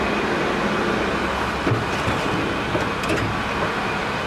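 Steady machinery din of a factory floor, with a few scattered clicks and knocks in the second half.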